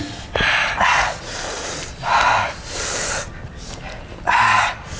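Sharp, hissing breaths drawn and pushed through the mouth, about four in a row, from men suffering the burn of very hot chili sambal.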